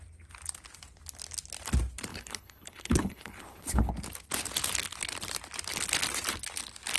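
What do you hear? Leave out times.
Clear plastic wrapping crinkling and rustling as gloved hands peel it off a bag's metal zipper pull and hardware and pull a long strip of film away. It comes in irregular bursts with sharp clicks.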